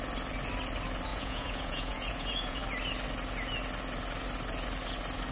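Truck-mounted aerial work platform's engine running steadily at idle while the boom slowly raises the basket, a constant hum. Birds chirp briefly over it.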